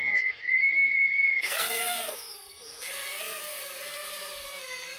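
A steady high tone for about two seconds. Then a small FPV quadcopter's brushless motors spin up with a sudden burst of noise and a falling whine, and settle into a steady idle whir that wavers slightly in pitch.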